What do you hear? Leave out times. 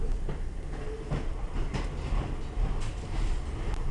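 A moving passenger train heard from inside the carriage: a steady low rumble of wheels on rails with irregular clicks from the track.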